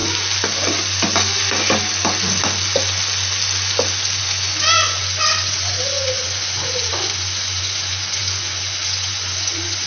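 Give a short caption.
Chopped onion, tomato and green chillies sizzling steadily in hot mustard oil in a metal pan.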